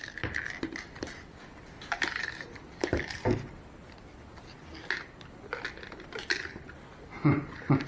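Irregular small clicks, taps and rustling of hands handling small parts and tools, with a cluster of sharper clicks near the end.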